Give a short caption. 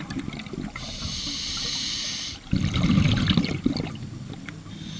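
Scuba diver breathing through an open-circuit regulator underwater: a short hiss on each inhale alternating with a longer low rumble of exhaled bubbles, about five breaths in all.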